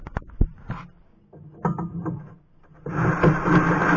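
A few knocks and rattles from gear in an ice-fishing sled. Then, about three seconds in, the loud, steady scraping of the sled being dragged over snow-crusted lake ice begins.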